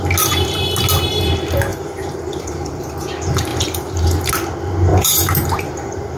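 Fresh ginger pieces being rubbed and swished by hand in water in a stainless steel bowl, with irregular splashes and knocks against the bowl as the soil is washed off. The loudest splash comes just before five and a half seconds in.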